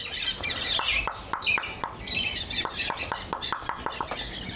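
Knuckles rapping on a hanging wooden stingless-bee box hive in two quick runs of knocks, about five and then about eight. The knocking makes this stingless bee species come out of the hive.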